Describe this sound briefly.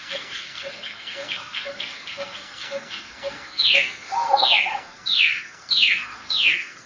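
Birds calling.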